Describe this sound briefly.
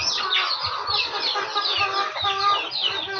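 A flock of heritage chickens clucking and calling, many short calls overlapping without a break.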